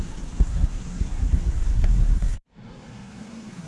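Water sloshing and splashing in a shallow plastic tub as two young white sturgeon thrash, with a heavy low rumble and a few knocks. The thrashing shows the fish are badly agitated, which the keeper puts down to ammonia in their shipping water. The loud part cuts off suddenly about two-thirds through, leaving a much quieter steady water noise.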